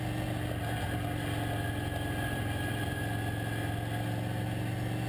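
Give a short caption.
Late model stock car's V8 engine running hard under race load, heard from inside the cockpit. The engine note holds fairly steady, rising and falling only a little.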